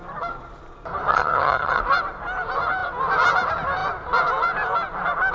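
A large flock of geese honking, many calls overlapping, fainter at first and louder from about a second in.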